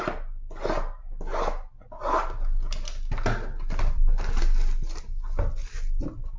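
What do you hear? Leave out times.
A 2020 Panini Mosaic football hobby box being torn open by hand: an irregular run of ripping and crinkling of its wrapper and cardboard.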